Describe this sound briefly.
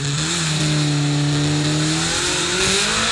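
Kawasaki Ninja ZX-14R's 1441cc inline-four engine pulling hard at high speed, heard from on board with rushing wind.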